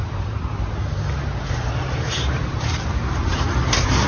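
Footsteps rustling through dry leaf litter, over a faint steady low drone of distant dirt bike engines.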